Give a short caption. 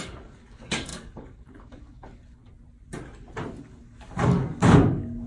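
A series of sharp knocks and thuds, about seven in all.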